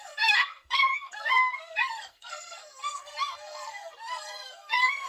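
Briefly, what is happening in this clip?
A litter of beagle puppies whining and yelping together: many high, wavering cries overlapping without a break, with several louder yelps along the way.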